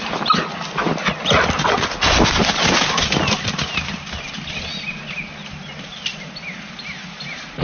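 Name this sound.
dog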